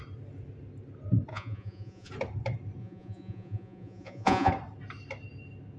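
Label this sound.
dishes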